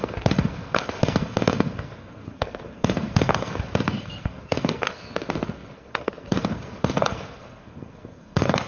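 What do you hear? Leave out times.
Aerial fireworks shells bursting in a finale barrage: sharp bangs in rapid, irregular succession, each trailing off in a short echo.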